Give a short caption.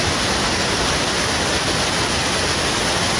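Waterfall: a steady rush of water pouring over rock into a pool.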